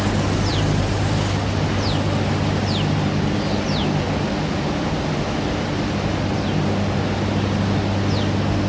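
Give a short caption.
Steady rushing roar of floodwater discharging through the open spillway gates of Hirakud Dam, with a constant low hum underneath.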